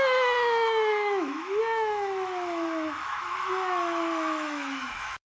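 A person's voice giving three long, falling 'woooo' whoops of celebration over a steady hiss, cut off suddenly near the end.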